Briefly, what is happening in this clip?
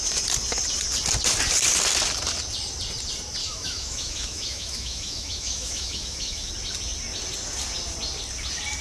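Mango tree leaves and branches rustling, with sharp clicks, as raw green mangoes are picked by hand.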